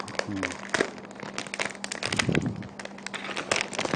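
Clear protective plastic film being peeled off a new laptop's lid: a run of irregular crinkles and crackles, loudest near the end.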